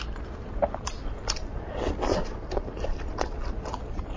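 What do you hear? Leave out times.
Close-up eating sounds: chewing with many small wet mouth clicks.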